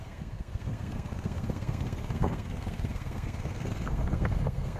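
Motorcycle riding along with its engine running, mostly covered by a heavy, uneven wind rumble on the microphone. The sound cuts off abruptly just before the end.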